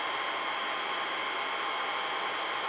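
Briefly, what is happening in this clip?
IBM System x3250 rack server's cooling fans running with a steady whir and several steady whining tones.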